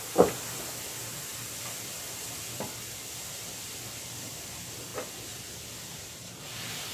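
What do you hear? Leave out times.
Milk poured from a carton into a hot electric pan, with a steady hiss as it hits the pan's surface.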